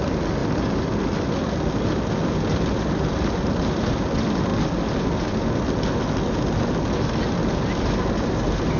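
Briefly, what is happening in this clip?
Airbus A320-family airliner's jet engines at takeoff thrust with runway rumble, heard from inside the cabin during the takeoff roll. It is a loud, steady noise with no breaks.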